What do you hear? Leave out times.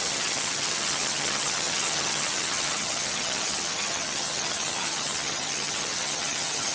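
Tinago Falls pouring down at close range: a steady, even rush of falling water.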